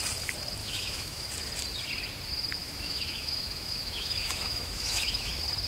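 Steady, faint, high insect trill from the surrounding grass and brush, with scattered soft swishes of grass and brush being walked through.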